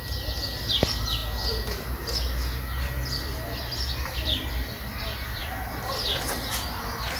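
Small birds chirping again and again, short falling chirps, over a faint low steady rumble.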